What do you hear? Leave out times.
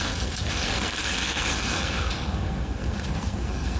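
Soapy paste of baking soda and soap flakes being squeezed and rinsed in water.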